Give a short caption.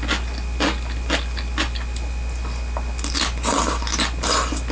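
A person chewing and crunching food at close range while eating tempura udon, in a run of short, irregular mouth clicks and bites.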